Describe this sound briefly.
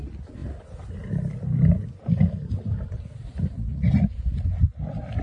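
Lions calling.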